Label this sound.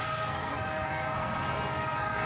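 train horn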